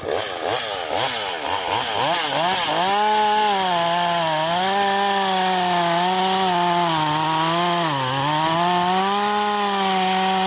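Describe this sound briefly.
Stihl MS201t two-stroke top-handle chainsaw cutting through a walnut log at full throttle, its pitch sagging and recovering as the chain loads in the cut.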